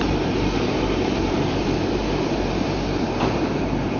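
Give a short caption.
Automatic scourer-making machine running, its circular knitting head knitting plastic filament into mesh tube: a steady mechanical clatter with scattered sharp clicks.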